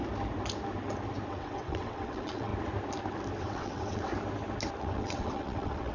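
A person chewing a mouthful of food with the mouth closed, with a few short sharp clicks scattered through, over a steady low hum.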